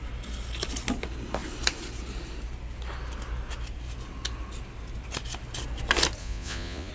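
Trading cards in rigid plastic top loaders being handled on a table: scattered light clicks and soft rustles, with a sharper click about five and a half seconds in, over a low steady hum.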